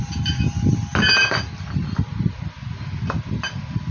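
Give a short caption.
Cut 304 stainless steel tubes knocking and clattering against each other and the concrete floor as they are laid out and fitted together.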